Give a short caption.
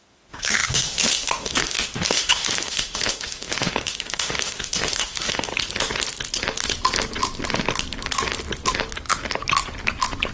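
Paintbrush working thick paint on a canvas, heard as a dense, crunchy crackle.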